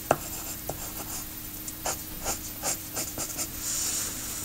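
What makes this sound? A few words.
pencil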